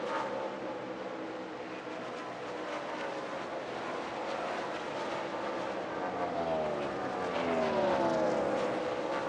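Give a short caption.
NASCAR Sprint Cup stock cars' V8 engines running at race speed. Cars go by again and again, each pass with a falling pitch, over a steady engine noise.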